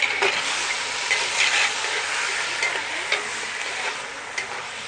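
Frozen leaf spinach sizzling as it thaws in a hot cast-iron Dutch oven while being stirred, with a few light clicks from the stirring. The sizzle slowly fades.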